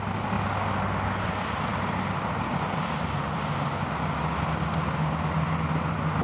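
Steady car engine and road noise with a low hum, changing abruptly near the end.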